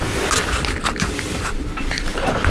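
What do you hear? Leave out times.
Handling noise from a handheld camera in a small compartment: scattered light clicks and rustles.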